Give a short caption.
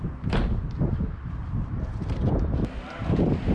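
Wind on the microphone, with knocks and clicks from a caravan door and footsteps while walking.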